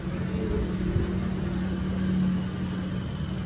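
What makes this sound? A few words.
nail tools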